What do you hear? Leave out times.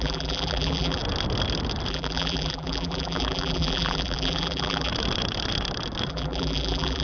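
Steady rush of wind and road noise from a moving car, heard on a small action camera's microphone, with a steady high whine over it.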